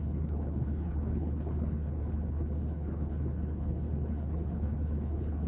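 Cabin noise of a Boeing 737-800 with CFM56-7B engines: a steady low drone of engines and airflow, unchanging in level.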